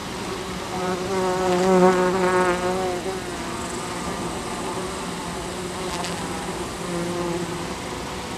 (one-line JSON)
{"title": "Utena, Lithuania, bees in thymes", "date": "2019-07-30 14:50:00", "description": "polination: bees in thymes", "latitude": "55.49", "longitude": "25.72", "altitude": "178", "timezone": "Europe/Vilnius"}